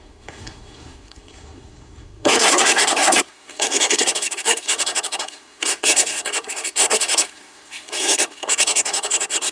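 Marker pen rubbing across a whiteboard as a phrase is written, in quick strokes grouped into words; it starts about two seconds in, and the first group of strokes is the loudest.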